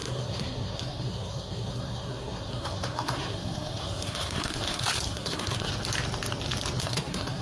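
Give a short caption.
A small paper packet of baking soda crinkling as it is handled and tipped into the cells of a lead-acid UPS battery.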